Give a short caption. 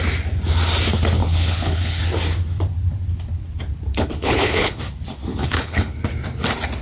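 Folding knife slicing through packing tape on a cardboard box: irregular scraping and rasping as the blade cuts, with small clicks and knocks as the box is handled.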